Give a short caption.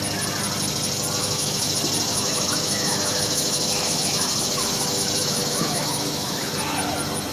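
Outdoor insect chorus: a steady, high, pulsing chirp throughout.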